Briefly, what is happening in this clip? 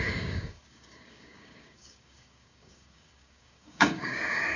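Two bursts of rubbing and handling noise from a gloved hand working close to the microphone.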